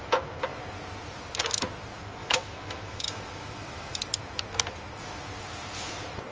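About a dozen light mechanical clicks and taps at irregular intervals, over a steady low background hum.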